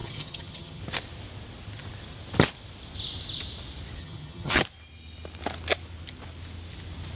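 Shovel blade being driven into root-filled forest soil: a few sharp chops and scrapes, the loudest about two seconds in and another about four and a half seconds in.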